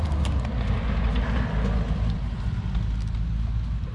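Steady low rumble of wind buffeting the microphone in an open field, with a few faint clicks from hands handling a plastic snake-trap container.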